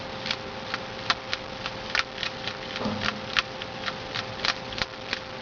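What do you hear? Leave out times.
Bearded dragon chewing a feeder worm.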